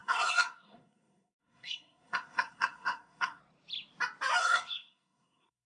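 Chicken cackling: a long squawk, then a quick run of short clucks ending in another drawn-out squawk.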